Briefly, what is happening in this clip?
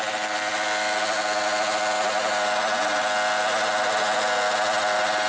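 Small two-stroke engine of a large-scale RC car with a tuned-pipe exhaust.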